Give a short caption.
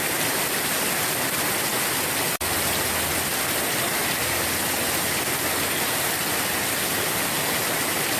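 Steady rain falling on plants and grass, an even hiss.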